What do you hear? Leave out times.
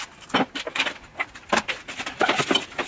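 Rustling, scraping and light clatter of papers and small objects being picked up and sorted by gloved hands: many short, irregular handling noises.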